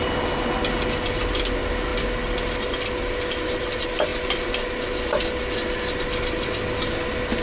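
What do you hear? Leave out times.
Pizza being sliced with a pizza cutter.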